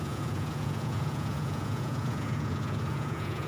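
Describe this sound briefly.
Preet 987 combine harvester running steadily while harvesting wheat, heard from the operator's platform: its engine and harvesting machinery make a deep, even drone with a thin steady whine above it.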